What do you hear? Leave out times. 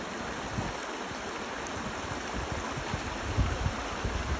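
Mountain stream running: a steady rush of water.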